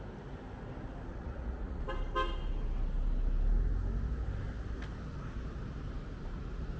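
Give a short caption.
City street traffic, with cars and motorcycles running past.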